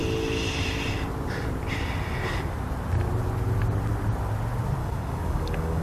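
A drawn-out whispered 'shh' in the first second and a shorter hiss about two seconds in, over a steady low rumble of distant traffic that swells a little midway.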